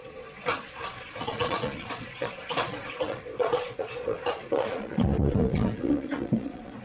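A cooking pot being washed in a stainless-steel kitchen sink: scattered clinks and knocks of the pot against the sink and utensils, with a louder, duller stretch of handling a little after five seconds in.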